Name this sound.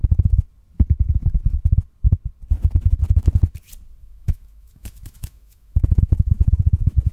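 sponge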